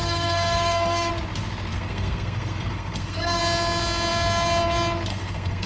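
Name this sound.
train horn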